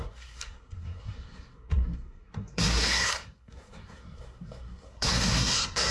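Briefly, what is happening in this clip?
Makita cordless drill running in short bursts into wood.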